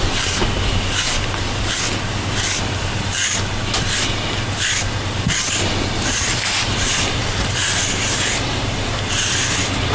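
FURminator deshedding tool drawn again and again through a cat's fur in short brushing strokes, about one or two a second, with a longer stroke near the end.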